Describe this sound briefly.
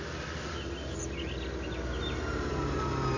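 Large farm tractor's diesel engine running as it drives past.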